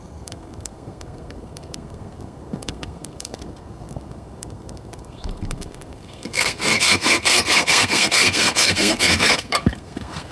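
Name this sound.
hand saw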